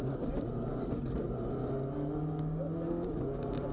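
Rally car engine heard from inside the cabin, running hard on a stage, its pitch holding and then shifting about three seconds in. A couple of sharp clicks come near the end.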